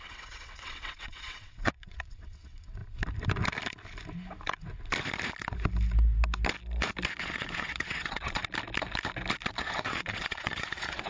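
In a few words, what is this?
skiing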